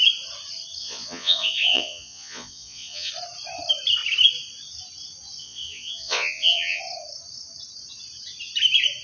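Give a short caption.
Wild birds calling in the trees.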